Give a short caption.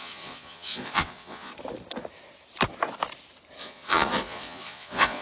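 Digging tool striking rocky soil and stones: a handful of sharp, irregular impacts.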